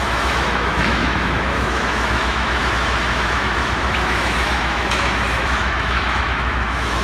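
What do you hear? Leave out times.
Steady hockey-rink background noise with a few faint knocks.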